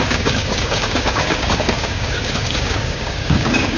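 Water and nutrient solution sloshing inside a plastic gallon jug as it is shaken hard, the air gap making quick irregular splashes and knocks. A single thump comes near the end.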